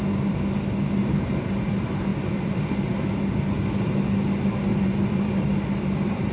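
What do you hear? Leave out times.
KA Maharani passenger train running, a steady rumble with a constant hum and a few faint knocks.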